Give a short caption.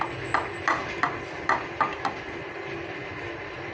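Silicone spatula pressing and patting almond-topped barfi mixture down in a glass baking dish.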